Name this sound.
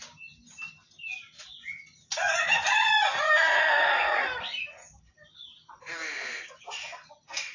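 rooster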